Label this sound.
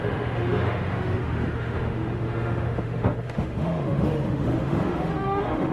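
motorcycle engine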